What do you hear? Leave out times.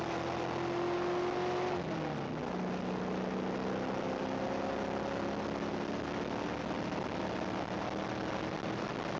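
Car engine heard from inside the cabin, accelerating hard and rising in pitch.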